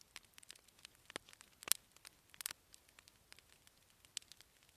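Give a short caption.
Wood fire crackling.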